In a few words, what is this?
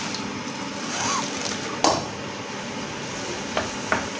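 utensil on pot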